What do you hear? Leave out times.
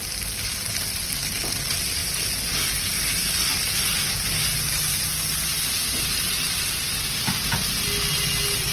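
A corn and bell pepper mixture sizzling as it fries in a non-stick pan, with a silicone spatula scraping and stirring it across the pan. The sizzle is steady throughout.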